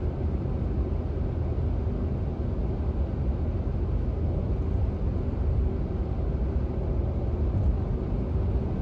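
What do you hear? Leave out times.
Steady low rumble of a car cruising at freeway speed, heard from inside the cabin: tyre and road noise with engine hum.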